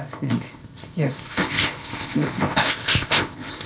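Plastic DVD case clicking and clacking as it is handled and opened, a run of sharp clicks in the second half, with a paper insert taken out. A short murmured voice sounds at the start.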